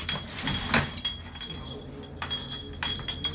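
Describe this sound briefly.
A small bell jingling on and off in short irregular stretches.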